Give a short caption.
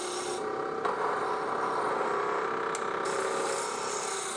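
Spindle roughing gouge cutting a spinning square wooden spindle blank on a lathe running at about 3,000 rpm: a steady shaving cut with a few brief lulls as the tool eases off. The blank is not yet fully round, so the gouge still bounces on the corners.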